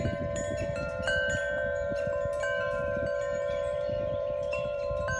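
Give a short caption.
Wind chimes ringing, with many long, overlapping notes struck at scattered moments, over a low rumble.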